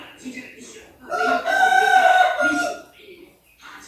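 A rooster crowing once: a single long call starting just over a second in and lasting nearly two seconds.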